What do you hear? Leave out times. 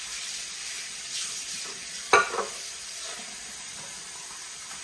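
Steady running water.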